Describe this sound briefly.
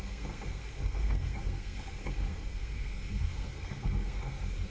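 Outboard motor running steadily with the boat under way, water rushing past the hull, under a heavy low rumble of wind on the microphone.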